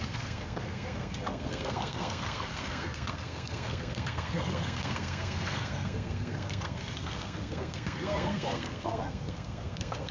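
Steady low wind rumble on the microphone, with faint distant voices now and then and a few soft clicks.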